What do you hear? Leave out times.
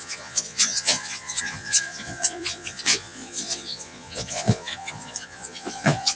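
Scattered sharp clicks and cracks of cooked crab shells being broken open by hand.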